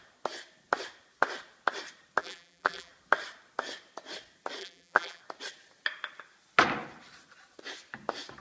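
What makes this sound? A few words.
sandpaper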